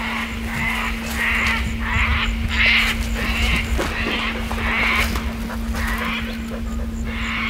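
A bird giving a long run of faint, harsh calls, about two a second, with a short pause about five and a half seconds in.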